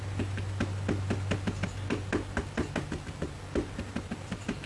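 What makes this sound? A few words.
ink pad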